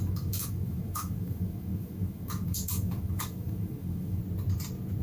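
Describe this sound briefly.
Keycaps being pressed one by one onto a Ducky Pocket's Cherry MX Blue switches: sharp, irregular clicks as each cap seats and the switch clicks, over a low steady hum.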